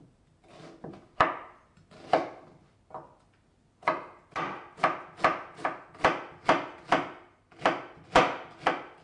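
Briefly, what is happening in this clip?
Chef's knife slicing a raw onion on a wooden cutting board. A few separate cuts come first.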